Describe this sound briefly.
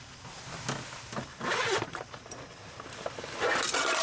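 Small metal camping gear being handled inside a car: scattered clicks and clinks as items are clipped onto and taken from fabric organizer pouches.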